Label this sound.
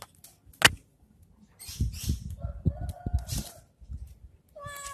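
cat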